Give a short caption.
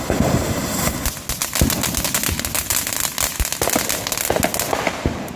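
Consumer firework fountains crackling, with dense rapid popping and hiss.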